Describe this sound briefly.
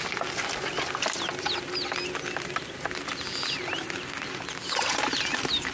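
Water splashing, pouring and dripping, with sharp knocks against a plastic bucket, as fish are shaken out of a wet ring net into it.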